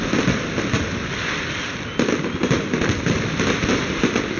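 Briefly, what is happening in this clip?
Aerial fireworks display in a dense barrage: rapid bangs and crackling shell bursts one on top of another.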